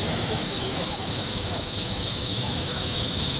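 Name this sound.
cicada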